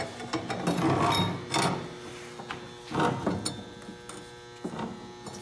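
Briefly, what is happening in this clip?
Steady electrical hum in the workshop, with intermittent clanks and rattles of metal tools and parts being handled.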